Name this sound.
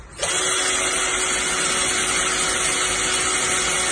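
drill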